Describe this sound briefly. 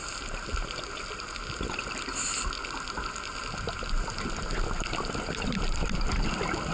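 Scuba breathing underwater.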